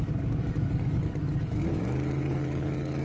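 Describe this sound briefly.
Twin-turbo Chevrolet S-10 pickup's engine idling steadily at close range.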